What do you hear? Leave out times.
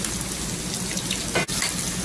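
Chopped onion sizzling in hot oil in a nonstick frying pan, with a metal spoon clicking and scraping against the pan now and then as it is stirred.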